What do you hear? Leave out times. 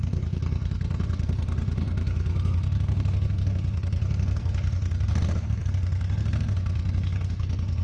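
Polaris RZR XP 4 Turbo side-by-side's turbocharged twin-cylinder engine running at low revs as it crawls at a rock ledge, with a few sharp knocks of the machine against rock.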